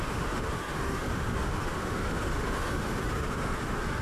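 Wind buffeting and road noise on a helmet-mounted microphone while riding a motorcycle: a loud, steady, low rush that flickers rapidly in level.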